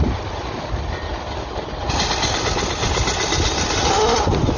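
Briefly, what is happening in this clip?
Wind rumbling on the microphone, with gusts of louder hiss that come and go.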